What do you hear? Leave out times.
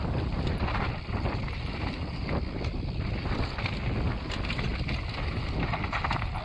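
Wind buffeting the microphone with tyres rolling over dry, rocky dirt during a fast mountain bike descent, broken by frequent knocks and rattles from the bike on rough ground.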